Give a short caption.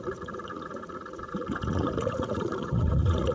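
Scuba diver breathing through a regulator underwater.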